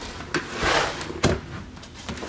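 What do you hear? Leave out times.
Paperback workbooks being handled on a wooden tabletop: a few soft thumps as the books are set down.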